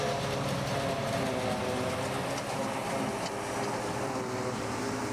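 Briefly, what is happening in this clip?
Diesel engines of a self-propelled forage harvester and a T-150 tractor with trailer running steadily while the harvester chops grass for haylage. It is a continuous heavy engine sound whose tones waver slightly in pitch.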